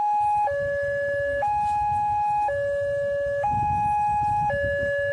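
Railway level-crossing warning alarm sounding a steady two-tone hi-lo signal, switching pitch about once a second, the warning that the barrier is closing for an approaching train. A low rumble runs underneath.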